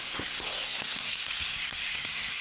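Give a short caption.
Moose meat frying in fat in a skillet over a wood fire: a steady sizzle with frequent sharp pops and crackles.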